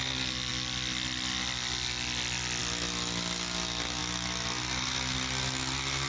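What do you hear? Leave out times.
Super stock garden tractor engine at full throttle pulling a weight-transfer sled, a loud, steady high-revving drone.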